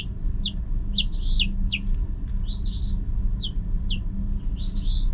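A brood of eight-day-old Icelandic chicks peeping: a steady run of short, high peeps, mostly falling in pitch, two or three a second, over a low steady hum.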